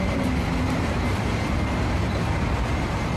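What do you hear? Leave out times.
Steady outdoor background noise: a low rumble with a faint hiss above it, and no single event standing out.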